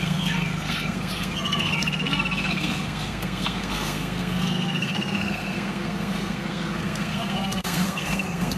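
A bird calling again and again, each call a short trill falling slightly in pitch, every couple of seconds, over a steady low hum with a few light clicks.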